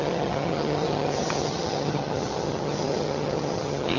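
São Paulo Metro train running in an underground station, a steady rumble of wheels and motors echoing off the concrete. About three and a half seconds in it grows louder and a thin high squeal joins.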